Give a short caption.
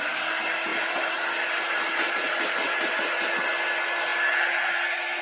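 Handheld craft heat gun switched on and running steadily.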